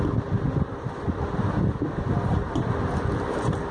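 Dough being kneaded by hand in a stainless steel bowl: irregular soft thuds and rubbing as it is pressed and turned against the steel, over a steady fan-like whir.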